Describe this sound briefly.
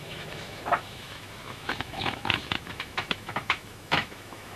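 A hardcover picture book being handled and its pages held up.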